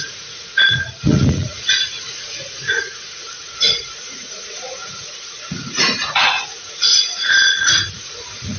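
Irregular metal clinks and knocks of a spoon against a metal cooking pot as chopped pumpkin is stirred into hot spice tempering, with a steady faint sizzle underneath. The clinks come in a cluster at the start and again about five and a half to seven and a half seconds in.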